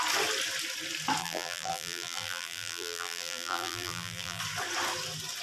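Sauce sizzling in a frying pan as fried chicken pieces are tipped in and stirred with a spatula, with a few sharp knocks about a second in.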